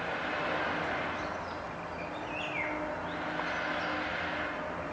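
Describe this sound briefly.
Outdoor ambience.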